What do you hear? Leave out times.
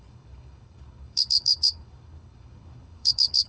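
알락귀뚜라미 cricket calling, recorded at 24 °C.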